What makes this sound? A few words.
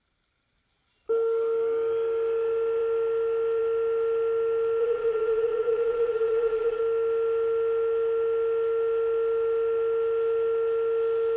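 electric motor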